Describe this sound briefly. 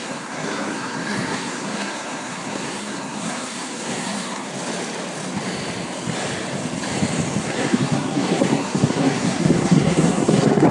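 Wind rushing over a phone's microphone with the rumble of inline skate wheels rolling on asphalt, getting steadily louder as the skater picks up speed downhill.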